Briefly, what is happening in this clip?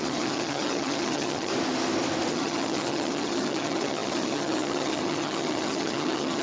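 Zipper-tape needle loom running at speed: a steady, fast mechanical clatter over a hum.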